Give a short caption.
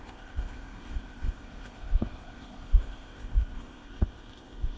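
Boston Dynamics LS3 robotic mule's onboard engine running with a steady drone as the robot walks.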